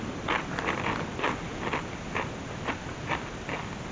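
A person chewing a mouthful of Doritos tortilla chips: a run of crisp crunches about two a second, getting fainter as the chip breaks down.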